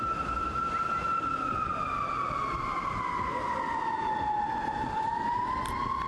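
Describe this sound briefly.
Emergency-vehicle siren sounding one slowly wavering wail, holding its pitch, sagging lower.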